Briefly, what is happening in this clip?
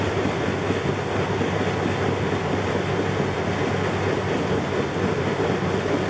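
Philips SlimStar washing machine running with its back panel off: the motor drives the drum through the belt and pulley, giving a steady, loud mechanical running noise with a low hum and a light rattle.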